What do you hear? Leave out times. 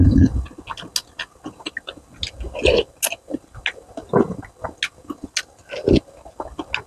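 Close-miked eating of bakso (Indonesian meatball soup): chewing and slurping noodles and broth off a spoon, with many small wet mouth clicks and a few louder slurps.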